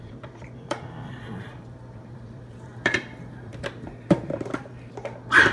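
Scattered plastic clicks and knocks from a small electric food chopper being taken apart and handled after pureeing: the motor is off. A few separate knocks, with a louder clatter near the end.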